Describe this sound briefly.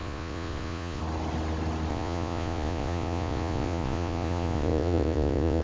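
Outboard motor running steadily at cruising speed, driving an aluminium jon boat.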